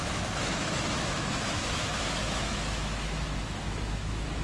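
Ocean surf washing steadily onto the beach, with wind rumbling on the microphone.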